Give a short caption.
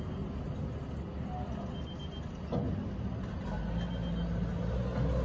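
Stryker eight-wheeled armoured vehicle's diesel engine running as it drives off a ship's ramp, growing louder as it comes closer.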